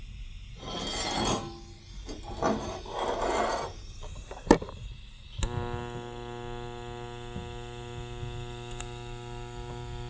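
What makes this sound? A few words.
TIG welder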